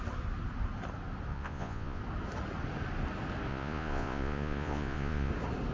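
Steady rumble of traffic on a nearby road, with faint footsteps crunching on a gravel path.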